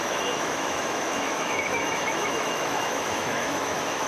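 Steady rushing noise of ventilation and cooling machinery in the detector cavern, with a thin, high, constant whine over it.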